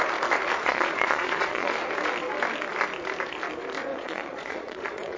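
Spectators clapping and applauding after a point, the applause dying away gradually.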